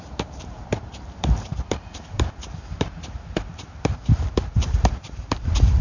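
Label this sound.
soccer ball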